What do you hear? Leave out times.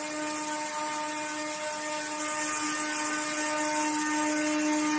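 Corrugated cardboard production line machinery running: a steady whine held at one constant pitch over continuous mechanical noise.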